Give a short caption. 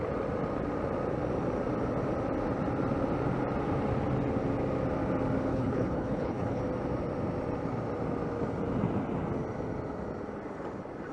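Suzuki DR650's single-cylinder four-stroke engine running under way, its note drifting up and down with the throttle, over a steady rush of wind and road noise.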